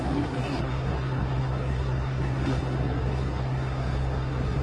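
Armored police vehicle's engine running with a steady low hum. The sound changes abruptly about half a second in.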